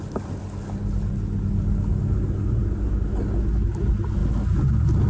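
A boat's engine running with a steady low hum, mixed with wind and water noise; it grows louder about four and a half seconds in.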